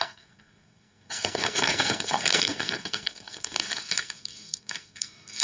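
Paper and cardboard rustling and crinkling as a folded glossy paper insert and the box's paper contents are handled, in irregular crackly handfuls. A second of dead silence comes just after the start.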